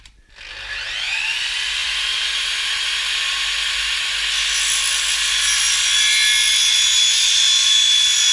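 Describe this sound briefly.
Festool Kapex mitre saw spinning up, its blade cutting through a 4-inch plastic soil pipe.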